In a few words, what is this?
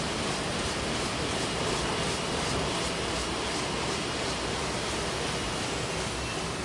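printing press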